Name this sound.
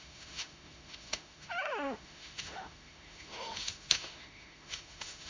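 cat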